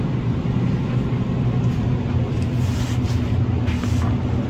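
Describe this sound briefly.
A steady low hum, with a few light taps and clicks as a toddler's hands touch the food and a divided silicone plate on the table.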